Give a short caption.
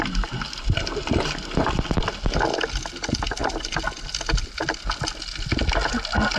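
Underwater ambience: a steady crackle of small clicks, with heavier knocks and thumps.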